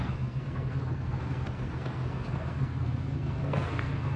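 A steady low mechanical hum, with a few faint clicks near the end.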